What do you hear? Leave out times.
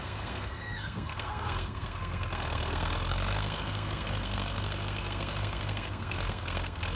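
Belarus MTZ-50 tractor's four-cylinder diesel engine running steadily while it pulls a double-axle trailer loaded with sugarcane.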